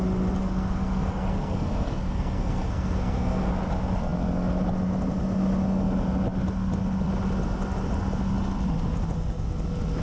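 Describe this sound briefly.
A motor vehicle's engine droning steadily under heavy wind and road rumble while driving.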